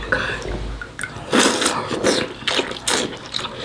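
Close-up wet slurping and sucking of sauce-coated crab legs being eaten, a handful of short smacking bursts starting about one and a half seconds in.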